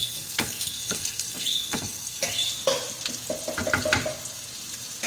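Sliced hot dog and ham sizzling in oil in a frying pan, with a wooden spatula stirring and scraping against the pan in irregular strokes.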